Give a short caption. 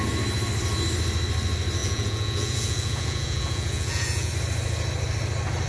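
Freight train of boxcars rolling past behind an SD40-2W diesel locomotive.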